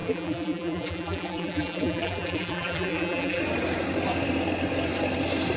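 Samosas deep-frying in a large karahi of hot oil: a steady sizzle of bubbling oil, with street and traffic noise underneath. It cuts off suddenly near the end.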